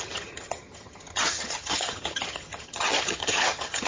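Foil wrapper of a Panini Mosaic football card pack being torn and peeled open by hand, crinkling in two spells: about one and a half seconds in, and again from about three seconds.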